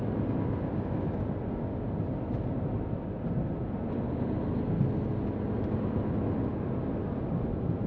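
Steady in-cab noise of a Hino semi-tractor cruising on the expressway: the diesel engine's drone mixed with tyre and road noise, heard from inside the cab.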